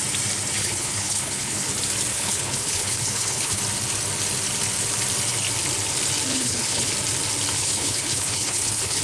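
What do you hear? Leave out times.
Ribeye steak searing in a hot skillet, the fat and juices sizzling loudly and steadily.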